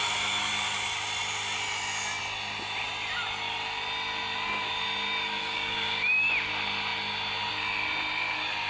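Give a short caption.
Electric RC helicopter on WLToys V950 mechanics, a 250-size Bell UH-1 Huey scale model, flying and hovering.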